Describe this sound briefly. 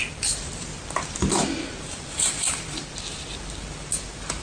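Kinetic sand being scraped and cut with a small blade against a plastic mould: faint, scattered crisp scratches and ticks.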